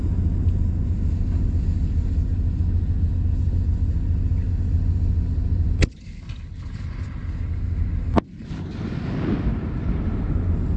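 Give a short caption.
Fireworks shells bursting.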